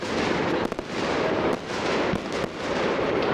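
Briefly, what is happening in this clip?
Aerial firework shells bursting: a dozen or more sharp bangs at irregular intervals over a continuous hiss of noise.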